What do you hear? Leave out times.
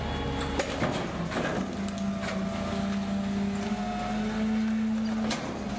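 Gasoline GMC C7500 garbage truck with a Pak-Mor rear-loader body running its hydraulic packer cycle.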